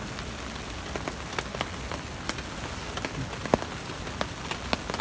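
Sleet falling on a camping tarp: a steady hiss with scattered sharp ticks of single drops striking the tarp.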